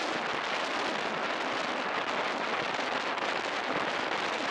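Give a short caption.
Wind rushing over the microphone of a chest-mounted camera on a moving scooter: a steady hiss with a fine crackle and no clear engine note.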